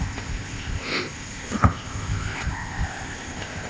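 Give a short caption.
Night-time outdoor ambience.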